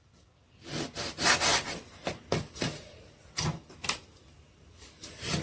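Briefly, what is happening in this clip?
Large kitchen knife slicing raw pork on a wooden cutting board: scraping, sawing strokes through the meat.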